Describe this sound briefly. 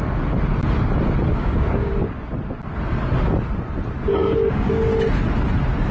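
Steady road and engine noise inside a moving car, with a telephone ringback tone over it.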